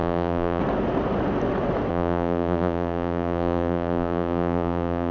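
Cessna 152's four-cylinder engine running, a loud, steady drone.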